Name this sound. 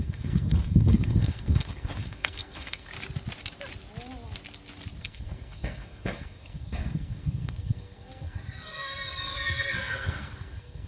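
horse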